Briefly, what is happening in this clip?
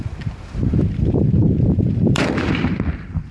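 Footsteps of several people walking through dry grass and brush, with boots crunching and the vegetation rustling in a dense, uneven stream.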